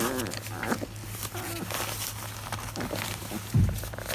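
Three-week-old Labrador puppies grumbling: short discontented growly whines that waver in pitch, the longest at the start and a few brief ones later, over small rustles and clicks as they shift about. A single dull thump about four seconds in is the loudest sound.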